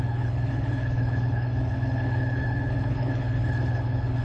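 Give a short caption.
V8 engine of a tube-frame Late Model race car running steadily, heard from inside the cockpit, its pitch holding even without revving.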